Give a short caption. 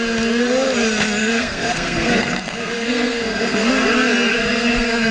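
A motocross motorcycle engine running hard under load, heard from on the bike itself. Its steady pitch dips and climbs again now and then with the throttle.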